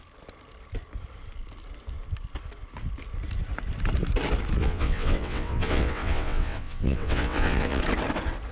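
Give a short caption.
Mountain bike descending a dirt singletrack at speed, heard from a chest-mounted action camera: wind buffeting the microphone, with tyres rolling on dirt and the bike clattering over bumps.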